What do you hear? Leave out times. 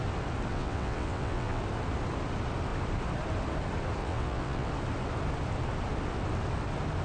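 River water rushing steadily over the shallow riverbed of the Kamo River, an even, unbroken wash of noise.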